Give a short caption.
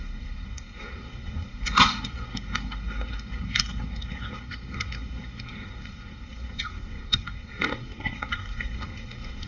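Close-up chewing and wet mouth sounds of a person eating fresh cherries.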